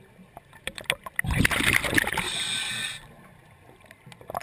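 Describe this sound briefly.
Underwater recording of a scuba diver's exhaled bubbles from the regulator, coming in gurgling bursts.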